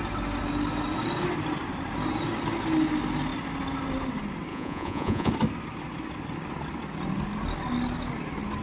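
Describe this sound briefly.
Tata Hitachi Shinrai backhoe loader's diesel engine running under load, its pitch rising and falling as the front bucket pushes and lifts wet mud. Sharp metallic clanks from the bucket and loader arms come a few times.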